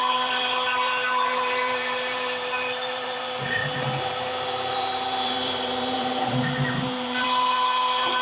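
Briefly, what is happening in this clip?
Stepcraft M1000 CNC router's 1 kW milling spindle running at a steady pitch while a facing bit cuts across the top of a wooden board.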